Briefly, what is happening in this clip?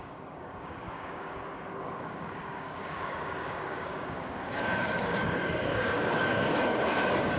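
Dassault Falcon 50's turbofan jet engines at power through a touch-and-go climb-out. The sound grows steadily louder as the jet comes toward and over the listener, with a high turbine whine that falls in pitch as it passes.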